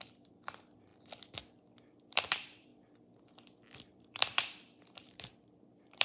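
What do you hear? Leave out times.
Hard plastic toy dragon figure's wing being moved by hand: irregular sharp plastic clicks and snaps from the wing joint, about a dozen, some in quick pairs.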